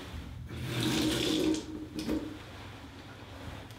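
Sink tap running for about a second as water is run over a filter cartridge's O-rings to wet them, followed by a small click.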